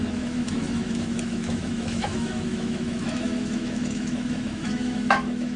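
Meatballs and chopped onion sizzling in oil in a stainless steel frying pan while being stirred with a wooden spoon, over a steady low hum. A few sharp knocks of the spoon against the pan, the loudest near the end.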